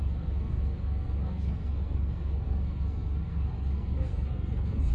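Volvo B5TL double-decker bus's diesel engine and drivetrain rumbling steadily, heard from inside the lower-deck cabin, growing louder near the end.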